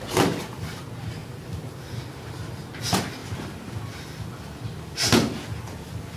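Three sharp impacts from a bare-room fist fight, about a second, nearly three and five seconds in, over a steady low hum.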